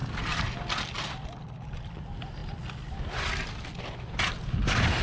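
Long-handled perforated steel sand scoop digging into pebbly lakeshore gravel: stones crunching and scraping against the metal in several short bursts, with one sharp knock a little past halfway.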